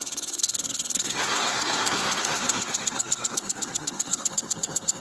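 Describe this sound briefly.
Sprinkler nozzle of a solar-panel cleaning system spraying water jets across the panels: a hissing rush of spray.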